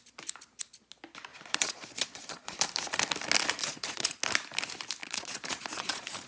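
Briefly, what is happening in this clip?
Snack bag of Oishi Potato Fries crinkling and rustling as it is squeezed and turned in the hands, with a few short pauses.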